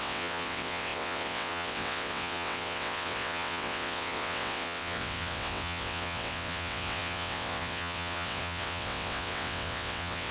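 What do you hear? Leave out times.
Heavy rain falling steadily, with scattered louder single drops striking close by.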